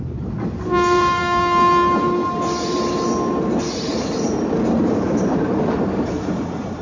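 A steady rumble with a single held horn-like tone for about three seconds, starting about half a second in, and two short hisses near the middle.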